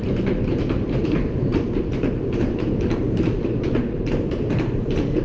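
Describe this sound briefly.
Tap shoes striking wooden boards in quick, irregular rhythmic bursts of sharp taps, over a loud, steady low rumble.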